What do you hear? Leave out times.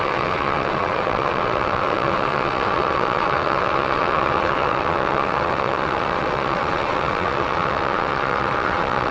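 Boeing 737 jet engines running at taxi power.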